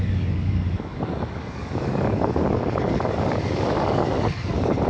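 Vehicles driving slowly past at close range. A low, steady engine hum fades after about a second, and from about two seconds in a louder, rough rushing noise builds as a Can-Am Spyder three-wheeled motorcycle passes close by.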